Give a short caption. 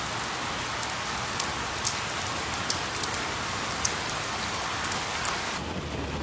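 Steady rainstorm: an even hiss of rain with scattered sharp drop taps.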